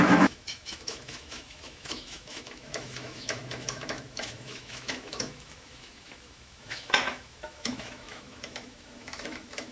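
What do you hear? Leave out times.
Optimum D180x300 Vario mini lathe running.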